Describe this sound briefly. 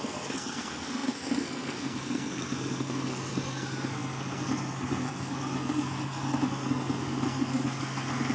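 Engine-driven corn sheller with a double suction blower running steadily under load as ears of corn are fed through it, its engine droning at an even pitch over a constant rushing noise.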